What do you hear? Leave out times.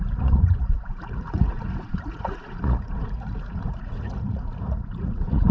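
River water flowing and lapping close by, a steady rushing hiss with irregular low rumbles throughout.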